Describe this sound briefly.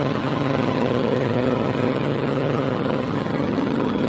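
BCS 740 two-wheel tractor's Honda GX390 single-cylinder engine running steadily, driving a flail mower through grass.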